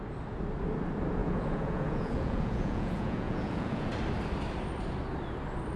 Pulaski Bridge, NY, Verenigde Staten - Under the bridge
Zoom H4n Pro
4 November, ~17:00